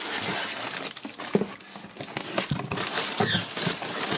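Clear plastic garment bags crinkling and cardboard box flaps rustling and scraping as clothing is lifted out of a shipping box, with a brief faint squeak about three and a half seconds in.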